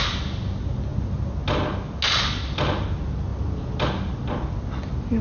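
A handful of sharp, irregularly spaced taps and clicks, the loudest right at the start and about two seconds in, over a steady low electrical hum.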